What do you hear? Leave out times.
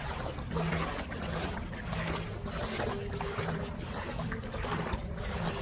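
Steady outdoor noise of wind buffeting the microphone and water trickling, with a low hum underneath.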